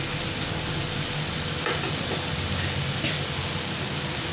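Potatoes and gongura (sorrel) leaves frying in oil in a nonstick pan, a steady sizzle. A sharp tap comes just under two seconds in and a lighter one a little past three seconds.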